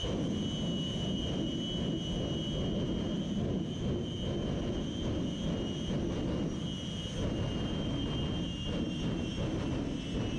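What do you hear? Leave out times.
Shockwave jet truck's three jet engines running at the line with a loud roar and a high turbine whine.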